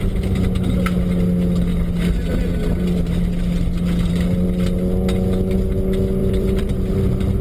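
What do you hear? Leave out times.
BMW rally car's engine heard from inside the cabin on a stage.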